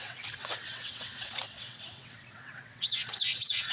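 Birds chirping in the surrounding trees, with one bird giving a loud run of about four quick, high arching notes near the end.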